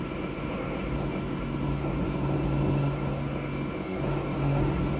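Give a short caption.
Steady electrical hum with several fixed tones at an even level.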